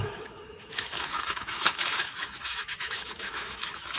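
Thin Bible pages being turned by hand: a run of papery rustles and flicks from about a second in.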